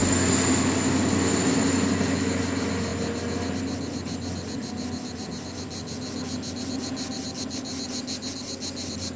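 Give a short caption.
Diesel TER regional passenger train passing.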